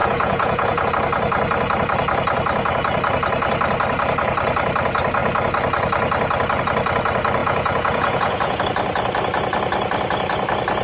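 Cummins N14 Plus inline-six diesel in a 1998 Freightliner FLD 120 SD dump truck, idling steadily with an even, rapid pulse of diesel clatter.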